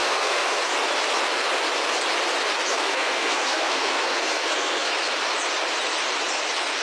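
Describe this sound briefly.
A huge flock of starlings in murmuration passing close: a steady, loud rush of thousands of wingbeats, with faint high chirps running through it.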